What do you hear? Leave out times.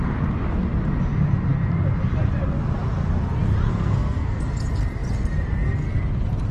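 City street ambience: a steady rumble of passing traffic mixed with the indistinct voices of passersby.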